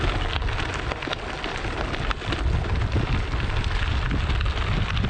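Gravel bike tyres rolling over a gravel path: a steady crunching hiss with a low rumble underneath, which drops away suddenly at the very end.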